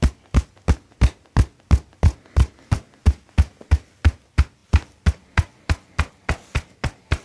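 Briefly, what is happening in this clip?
Rhythmic percussion massage by hand on a person's back.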